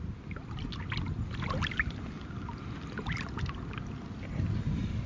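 Water splashing and trickling in two short spells, about a second in and again around three seconds in.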